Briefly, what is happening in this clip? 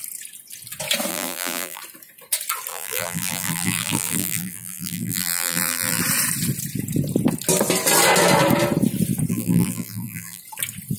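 Water sloshing, splashing and pouring in spells as a steel bowl scoops water and small fish from a fine-mesh net and tips water back out, with a couple of sharp splashes.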